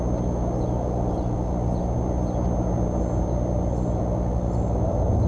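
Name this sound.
engine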